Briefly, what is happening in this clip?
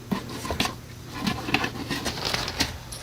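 Three- to four-week-old kittens scrambling and pawing at a box and a plastic bag: many irregular scratches, rustles and crinkles, over a faint steady hum.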